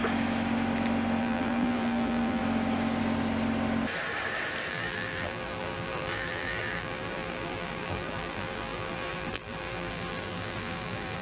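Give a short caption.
Hand tools working the worn leather sole of a calked logger boot during teardown: steady scraping and cutting at the leather.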